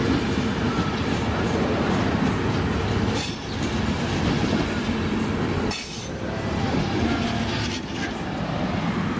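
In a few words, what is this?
passenger train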